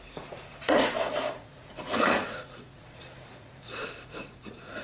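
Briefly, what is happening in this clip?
Hand plane cutting along a wooden board, a quick run of rasping strokes that slice off shavings.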